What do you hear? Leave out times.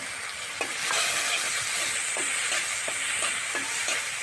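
Spice paste frying in oil in a large metal karahi, a steady sizzle, while a metal spatula scrapes and clicks against the pan in irregular strokes as it is stirred.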